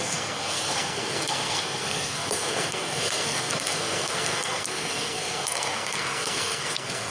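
Long-tailed macaque biting into and chewing small round fruits: a scattering of short, sharp cracks and clicks, the loudest a little under two and a half seconds in, over a steady outdoor hiss.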